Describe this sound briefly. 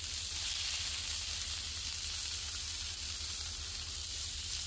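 Onion smash burger patties sizzling on a hot flat-top griddle: a steady frying hiss over a low steady hum.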